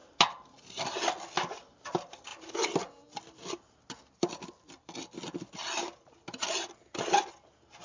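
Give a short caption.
Flat metal ash tool scraping and stirring wet ash mixed with clay oil-dry absorbent across the steel floor of a fire pit, in irregular short strokes with gritty scrapes and metal clinks.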